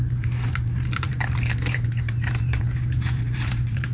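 Raccoons crunching and chewing food close to the microphone: an irregular run of small, crisp crunches over a steady low hum.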